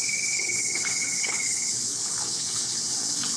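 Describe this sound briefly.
A steady, high-pitched insect chorus of crickets or cicadas, faint and even throughout.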